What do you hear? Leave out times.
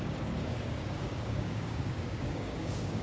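Steady low rumble of idling passenger-van engines and road traffic.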